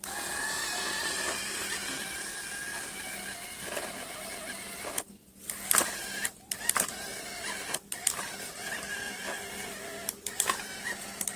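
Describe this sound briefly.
Small electric gear motor of a homemade toy tractor whining as it drives the wheels in loose sand. The tractor is stuck.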